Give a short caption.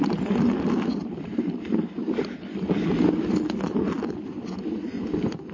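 Mountain bike riding down a rough dirt singletrack, heard through a handlebar-mounted camera: a continuous rumble from the tyres and frame, with frequent rattles and knocks as the bike crosses roots and rocks.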